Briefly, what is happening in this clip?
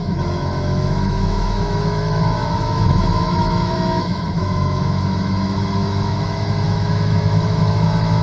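Corvette GT2 race car's V8 engine heard from inside the cockpit, accelerating hard out of a corner.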